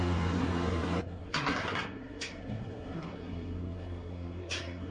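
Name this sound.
skid steer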